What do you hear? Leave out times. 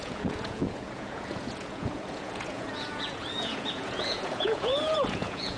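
Kayak paddles dipping and splashing in shallow sea water over a steady wash of water and wind.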